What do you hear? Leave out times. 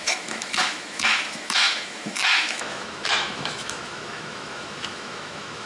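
Kitchen handling sounds: a few clinks and knocks as a stainless-steel lid is set on a pan.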